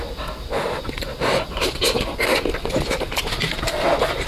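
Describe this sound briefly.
Close-miked eating of soft cabbage from scalding spicy broth: wet chewing and mouth clicks, broken by loud sucking slurps and quick panting breaths.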